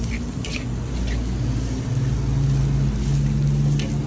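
Metal spatula scraping and knocking against a large steel wok as fried rice is tossed, a few sharp strokes, over a loud steady low motor-like rumble.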